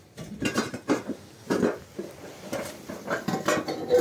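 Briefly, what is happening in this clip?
Hollow bricks being set down and knocked against one another: an irregular string of hard clinks and clacks.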